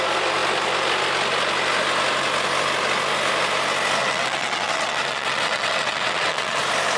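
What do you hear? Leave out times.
Lamborghini tractor engine running steadily under load while pulling a two-furrow mouldboard plough through soil.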